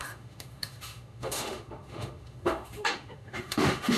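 Metal clinks and knocks of long-handled single-fish taiyaki irons being handled and a ladle against a metal batter bowl, a string of short strikes with the loudest near the end.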